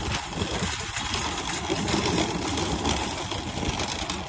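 Metal shopping cart rolling over asphalt, its wheels and wire basket rattling steadily.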